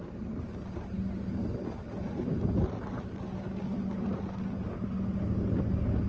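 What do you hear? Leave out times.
Wind gusting across the microphone on the open deck of a car ferry under way, over the steady low drone of the ship's engines.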